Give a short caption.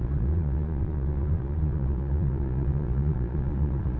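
Steady road noise inside a car cruising on a motorway: a constant low rumble of tyres and engine, heard through the cabin.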